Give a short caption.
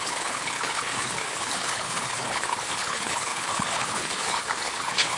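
Small mountain trout stream running steadily over rocks and riffles, a constant rushing of water.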